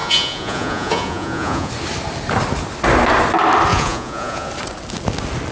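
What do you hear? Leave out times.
Scattered clinks and knocks from hands working the parts of a ceiling-mounted hose reel, its side cover and drum being handled.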